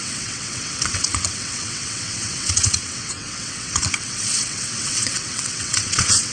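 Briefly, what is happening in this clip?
Typing on a computer keyboard: irregular keystrokes in short clusters as an email address is entered into a form, over a faint steady hiss.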